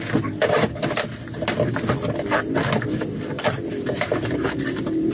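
Cardboard boxes and packaged medicines being handled and unpacked: irregular light knocks, taps and rustles, many in quick succession.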